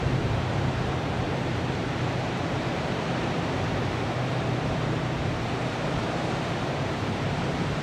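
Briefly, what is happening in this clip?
Steady rushing wash of distant surf breaking on the beach, mixed with wind.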